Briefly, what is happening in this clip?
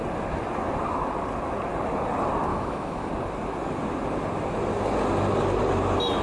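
Road traffic noise heard from a moving bicycle, with cars and motorcycles going past.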